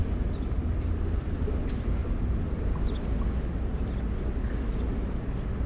Kissamos, Crete, at the abandoned ship
standing at the abandoned ship